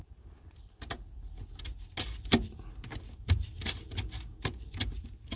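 Small metal parts clicking and rattling irregularly as the brake light switch is worked into its bracket and its nut is started on the thread by hand.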